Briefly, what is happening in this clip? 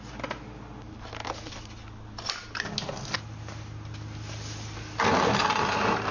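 Scattered metal clicks and clatters of hand work on the coolant drain bolt of a Yamaha Kodiak 400 ATV engine, over a steady low hum.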